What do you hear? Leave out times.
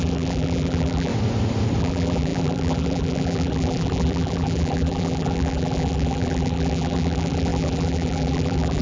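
Diesel train engines running at a station stop: a steady low drone with a faint, steady high whine above it.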